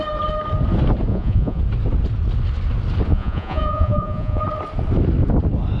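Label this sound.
wind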